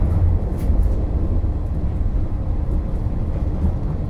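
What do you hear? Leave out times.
KiHa 48 500-series diesel railcar heard from on board while running: a steady low engine drone with running rumble.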